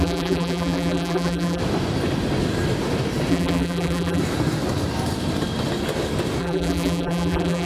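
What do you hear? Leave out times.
Coal hopper cars of a freight train rolling past at speed, a loud steady rumble with the wheels clattering over the rail joints.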